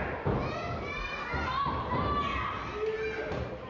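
Heavy thuds of wrestlers' bodies hitting the wrestling ring mat, a couple of them in the first second, amid shouting from the crowd with high-pitched voices among them.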